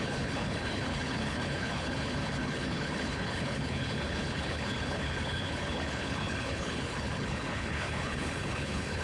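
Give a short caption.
Freight train cars (covered hoppers and tank cars) rolling steadily past, their steel wheels running on the rails, with a steady high-pitched tone over the rumble.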